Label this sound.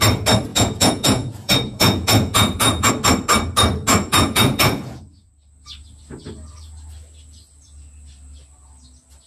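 hammer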